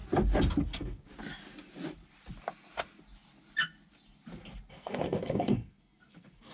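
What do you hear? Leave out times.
Moulded plastic cover being worked back onto a backhoe's pilot control pedestal: irregular knocks, clicks and scraping of hard plastic, in bunches with short pauses.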